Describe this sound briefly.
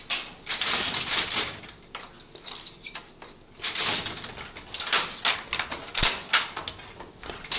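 Wooden handloom in use: shuttles passed by hand through the warp and the batten beaten against the cloth.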